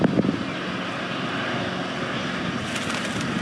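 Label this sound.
engine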